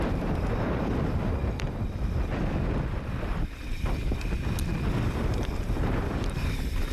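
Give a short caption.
Wind buffeting the camera microphone during a fast mountain-bike descent, over the rumble of the tyres rolling on a dirt and gravel trail, with a few sharp clicks and rattles.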